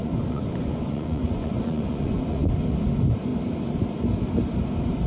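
Steady low rumble of wind on the microphone, with a sharp crack about two seconds in and a few softer knocks after it.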